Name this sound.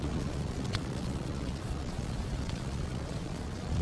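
thunderstorm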